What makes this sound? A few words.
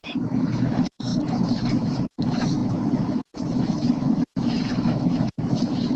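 room noise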